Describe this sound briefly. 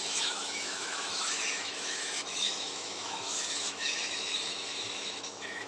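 Silicone spatula stirring and scraping a thick mashed-olive pickle mixture around a nonstick frying pan: a steady rasping rub.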